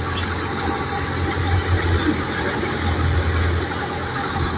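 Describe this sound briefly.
A tractor-powered wheat thresher running steadily: the tractor engine's low, unevenly pulsing hum under a constant noisy rush from the working threshing machine.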